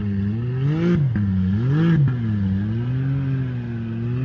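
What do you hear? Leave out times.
Side-by-side UTV engine revving up and down over and over while it churns through a deep mud hole.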